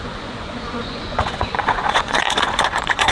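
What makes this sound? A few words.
tackle box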